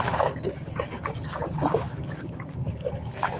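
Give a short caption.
Water lapping and splashing irregularly against a boat's hull and the concrete pilings it is moored beside.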